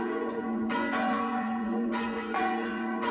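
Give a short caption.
Two swinging church bells pealing together: a 1867 Linderberg bell tuned to B4 (h1) and a larger 1896 Linderberg bell tuned to F♯4 (fiss1), heard close up inside the belfry.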